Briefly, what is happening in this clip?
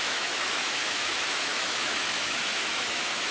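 Small waterfall pouring over rock into a pool: a steady, unbroken rushing hiss of falling water.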